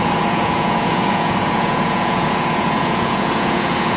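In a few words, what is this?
machinery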